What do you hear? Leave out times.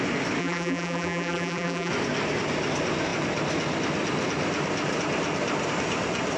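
Two-colour napkin paper printing and folding machine running at speed: a steady, fast mechanical clatter from its rollers and folding mechanism.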